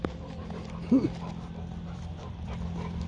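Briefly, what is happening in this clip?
Two goats locked together after a fight, struggling in the grass.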